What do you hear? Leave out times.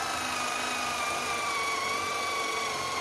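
Corded electric drill converted to run on an 18-volt battery pack, drilling into wood with a twist bit.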